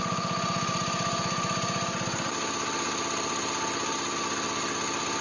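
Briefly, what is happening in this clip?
Small 4 hp single-cylinder diesel engine driving a generator, running steadily on its test run after a fuel pump repair.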